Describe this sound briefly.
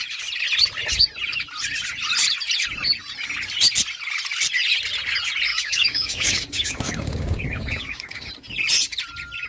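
A group of budgerigars chirping, chattering and squawking without pause, many calls overlapping. A few brief low rumbles come in under the calls.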